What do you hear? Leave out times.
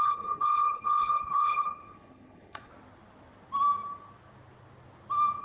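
Baby macaque calling over and over: short, clear, high coo calls, some single and some in quick runs of two to four. These are the calls it makes when left alone while its keeper goes for a snack.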